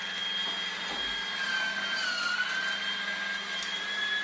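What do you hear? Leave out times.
Zelmer electric meat grinder with a shredder attachment running and grating raw potatoes.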